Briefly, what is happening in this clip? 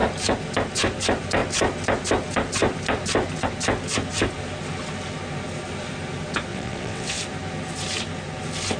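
Kitchen knife chopping vegetables on a plastic cutting board.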